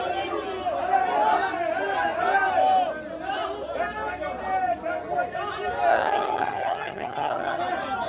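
A crowd of men calling out together, many voices overlapping with no single clear speaker.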